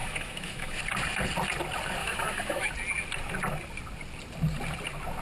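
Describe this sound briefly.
Kayak paddling on calm water.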